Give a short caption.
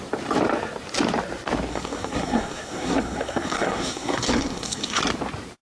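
Footsteps crunching irregularly over dry leaf litter, twigs and sandy ground.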